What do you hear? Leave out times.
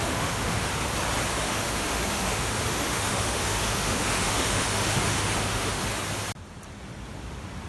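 Floodwater in a swollen river rushing over rapids: a loud, steady rush of turbulent water.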